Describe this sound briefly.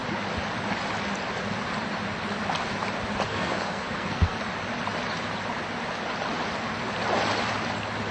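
Steady rush of river water flowing.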